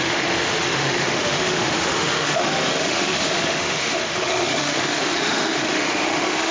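Small motor scooter engine idling steadily close by, with a single sharp click about six and a half seconds in.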